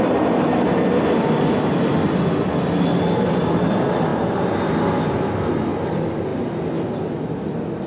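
Engine noise of an aircraft flying over, a steady rumble that slowly fades away.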